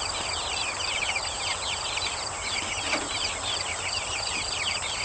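A flock of young chickens peeping without a break, a dense chorus of short falling peeps, over a steady high drone of insects.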